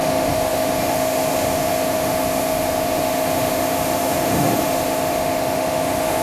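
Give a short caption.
Pressure washer running steadily, its motor and pump giving a constant hum under the hiss of the water jet spraying onto a car. It gets briefly louder.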